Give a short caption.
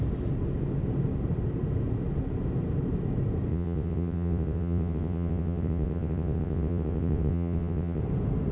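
A car travelling at a steady speed on a highway makes a steady low rumble of tyre and engine noise.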